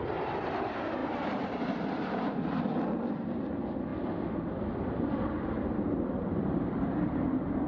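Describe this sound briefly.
F-16 Fighting Falcon jet fighters flying past.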